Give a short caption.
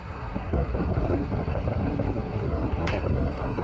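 Casablanca Modern table fan running.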